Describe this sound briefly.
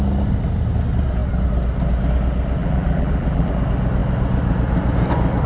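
Harley-Davidson Electra Glide's V-twin engine running at low speed.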